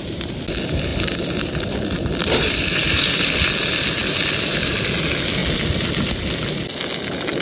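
A steak sizzling in a hot griddle pan on a portable gas camping stove, with a steady hiss and many small crackles of spitting fat. The sizzle grows louder about two seconds in.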